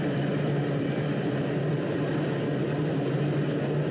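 Diesel-electric freight locomotive engine running steadily close by, an even low drone with a steady hum that does not change.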